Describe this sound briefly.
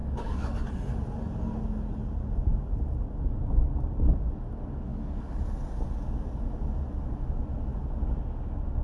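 A car driving slowly on city streets: a steady low rumble of engine and road noise that swells and eases a little as it moves.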